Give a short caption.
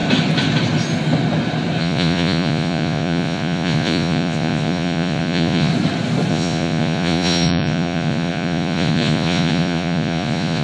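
Double-stack container well cars rolling past: a steady rumble and rattle.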